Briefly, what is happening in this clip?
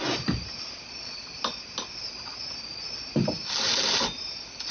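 Saw chain pulled by hand along a chainsaw bar in short strokes, a rasping rattle of the chain's drive links running in the bar groove with each pull.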